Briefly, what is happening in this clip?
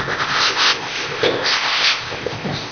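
Cardboard shipping box being handled and opened.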